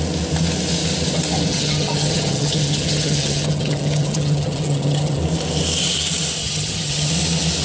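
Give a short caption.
A metal spatula stirring and scraping fish-head rice mixture in an aluminium wok, which sizzles as it fries, with small clinks of the spatula on the pan.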